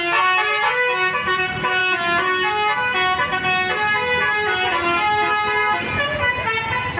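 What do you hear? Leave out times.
Tour bus basuri telolet horns playing tunes in quick stepping notes, loud.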